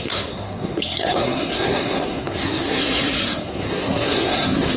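A person biting into a saveloy sausage, with a few short clicks in the first second and a half, then chewing it with the mouth closed.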